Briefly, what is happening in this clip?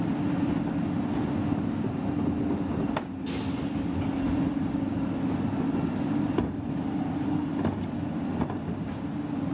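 CCC LET2 Pakmor rear-loader garbage truck working a collection stop: its engine runs at a steady raised speed while the semi-automatic cart tipper and hydraulics operate, with scattered knocks and clanks of carts and metal.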